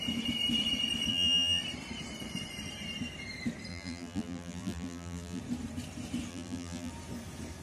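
Passenger train coaches rolling past on departure with a steady rumble of wheels on rail, and a high-pitched wheel squeal that fades out about halfway through.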